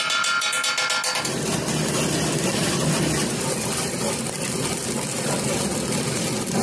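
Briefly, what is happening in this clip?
Stick (arc) welding on steel: the electrode's arc crackles and sizzles steadily while a bracket is welded onto a compressor tank.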